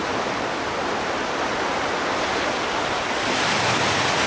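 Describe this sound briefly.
Ocean surf washing onto a beach.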